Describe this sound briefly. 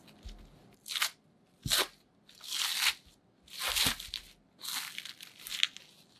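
Cling film wrapped around tart dough crinkling in many sharp crackles as hands press and handle it, with soft low thumps as the dough is pressed against the table.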